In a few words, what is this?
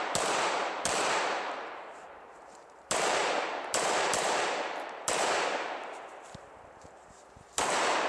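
pistol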